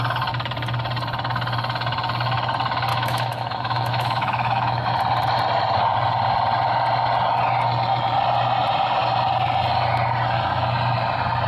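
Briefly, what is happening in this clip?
Jolly Roger rescue helicopter kiddie ride running, giving off a loud, steady whirring hum that stays even with no breaks.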